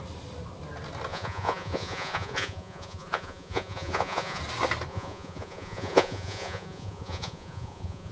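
Plastic clicks, knocks and rattles from an Epson L210 printer's housing and parts being handled as the printer is taken apart, scattered irregularly through the middle, with one sharp click about two-thirds of the way in.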